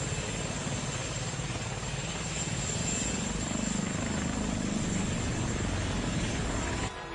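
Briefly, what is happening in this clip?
Helicopter-style rotor whir of a giant multi-rotor craft lifting off.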